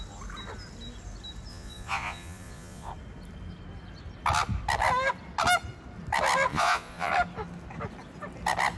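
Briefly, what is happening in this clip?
A flock of greater flamingos honking.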